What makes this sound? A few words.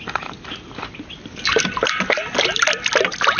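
pouring oil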